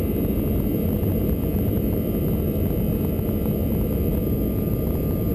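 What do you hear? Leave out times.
Airbus A321-212's CFM56 turbofan engines spooling up to takeoff thrust.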